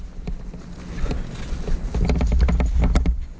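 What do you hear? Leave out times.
Close handling noise of a cat being bagged.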